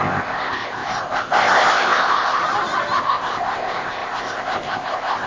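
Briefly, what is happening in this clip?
Group laughter.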